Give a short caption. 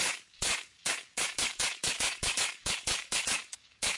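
Rapid semi-automatic fire from two Ruger 10/22 rifles shooting .22LR CCI Mini-Mag rounds.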